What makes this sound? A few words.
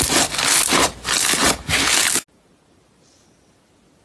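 slime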